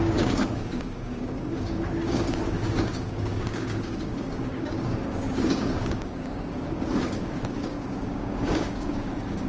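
Alexander Dennis Enviro200 MMC single-deck bus on the move, heard from inside at the front: a steady engine and drivetrain hum, with several short rattles and knocks from the body and fittings.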